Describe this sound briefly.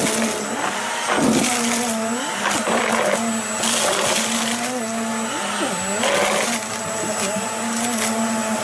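Vacuum cleaner running with a steady motor hum on a thick shag rug, pushed quickly back and forth, with repeated sharp crackles and pops as it picks up scattered debris.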